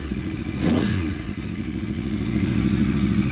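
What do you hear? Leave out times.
A 2010 Yamaha R1's crossplane inline-four idling steadily through an Akrapovic titanium exhaust, with its uneven big-bang beat.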